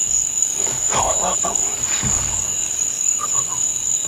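Steady high-pitched insect chorus, a continuous trill. A few faint, brief closer sounds come about one and two seconds in.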